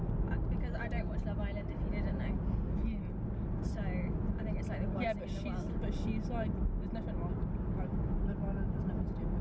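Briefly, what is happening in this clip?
Road and engine noise inside a moving car's cabin: a steady low rumble that runs under the conversation.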